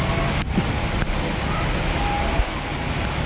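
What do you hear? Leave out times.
Heavy rain pouring onto a flooded paved street: a loud, steady hiss, with a low rumble underneath.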